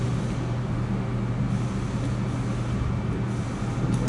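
Steady room tone: a constant low hum under an even hiss, with no distinct handling clicks or knocks.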